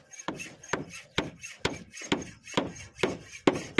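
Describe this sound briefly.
Rapid repeated rasping and scraping strokes on wood.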